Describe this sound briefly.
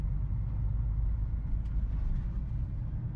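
Inside a Mitsubishi Fuso Aero Star (KC-MP747) city bus: diesel engine and drivetrain running with cabin rattles and clicks.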